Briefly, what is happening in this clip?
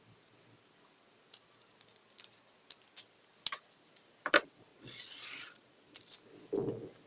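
A sheet of white origami paper being folded and creased by hand: scattered crinkles and small taps.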